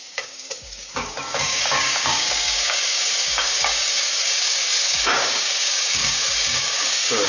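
Cut kimchi frying in hot sesame oil in a stainless steel pot. A loud, steady sizzle starts suddenly about one and a half seconds in as the kimchi hits the hot pot, and a wooden spoon stirs it through the sizzle.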